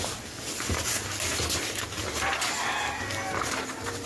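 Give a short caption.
Sheets of paper rustling and flapping as they are handled and the pages turned, with sharp crinkles and taps. In the background a rooster crows several times.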